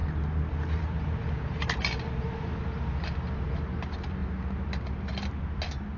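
Small camping gear being handled and unpacked: scattered clicks and light rattles, a small cluster about two seconds in, over a steady low rumble.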